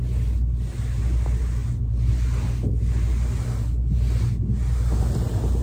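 Foam roller rubbing and rolling on carpet under a person's weight: a steady rustling that dips briefly every second or so, over a low steady hum.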